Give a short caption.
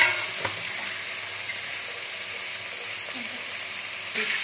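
Potatoes sizzling in hot oil in an aluminium kadai, a steady hiss.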